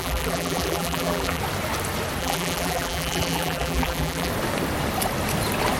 Small port, Sound tide
Zoom H2n MS +XY
Taitung County, Lanyu Township, 28 October 2014